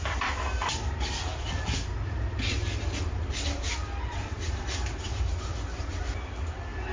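Crumpled aluminium foil scrubbed against a metal kitchen faucet: a run of short, scratchy rubbing strokes, thickest in the first half and thinning out later.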